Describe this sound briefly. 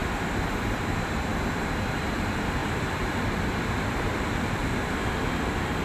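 Steady, unbroken machinery drone from the crane working a clamshell grab over a bulk sugar hold, with no separate knocks or clanks standing out.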